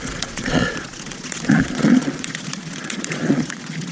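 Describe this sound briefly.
Hail ticking on the rider's helmet camera: scattered, irregular sharp little clicks over a quiet background.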